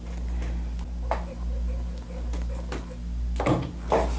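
A few small clicks and taps as a plastic bobbin is fitted onto the bobbin-winder spindle of a Singer 247 sewing machine and the thread is set. The two sharpest clicks come near the end, over a steady low hum.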